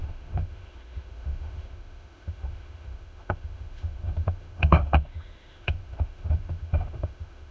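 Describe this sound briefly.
Water sloshing and splashing against a plastic fishing kayak's hull during a fight with a hooked fish, over a steady low rumble of wind and water on the microphone.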